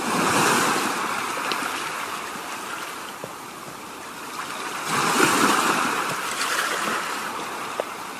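Two slow swells of rushing, surf-like noise, like waves breaking and washing back. Each builds quickly and fades slowly; the second starts about five and a half seconds in.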